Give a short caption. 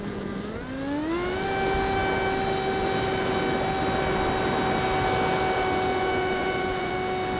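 Bixler 1.1 RC plane's electric motor and propeller, a steady whine over wind rush, heard from the onboard camera.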